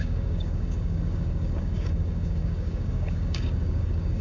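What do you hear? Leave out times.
A boat's engine running steadily with a low drone.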